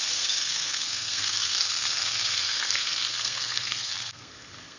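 Chopped onion sizzling as it fries in hot oil in a pan, a loud steady hiss that drops off sharply about four seconds in.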